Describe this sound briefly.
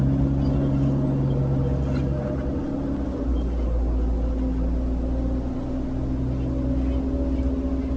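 Caterpillar 277 compact track loader's diesel engine running steadily as it works.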